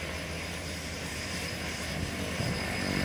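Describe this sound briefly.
Cessna 208 Grand Caravan's single turboprop engine running as the plane taxis.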